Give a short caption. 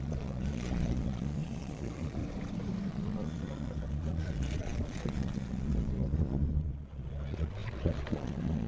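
Wind buffeting the microphone on a moving boat, over the low, steady drone of an outboard engine.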